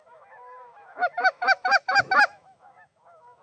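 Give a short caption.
A large flock of Canada geese honking overhead, many birds calling over one another.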